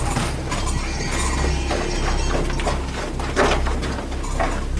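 A steady low rumble with scattered clicks and creaky mechanical knocks, one sharper knock about three and a half seconds in.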